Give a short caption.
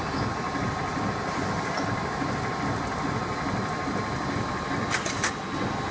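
GUR-IS PS-ROLL 420 polyethylene bag-making machine running.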